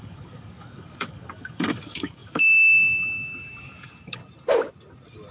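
A few clicks and knocks from the fishing reels and rod holders being handled, then, about two and a half seconds in, a single clear metallic ding that rings on and fades over about a second and a half; another knock follows near the end.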